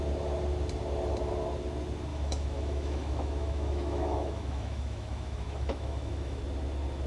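Steady low machine hum, with a few faint, light metallic clicks of pliers working small steel parts of a Daisy 880 BB gun.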